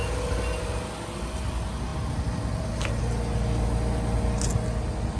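2017 Infiniti Q50 Sport idling steadily, its low exhaust rumble heard from behind the car near the twin exhaust tips, with a couple of faint light clicks.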